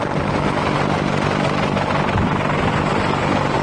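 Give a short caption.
CH-53E Super Stallion heavy-lift helicopter flying in close and coming down to a low hover: the steady drone of its main rotor and three turboshaft engines.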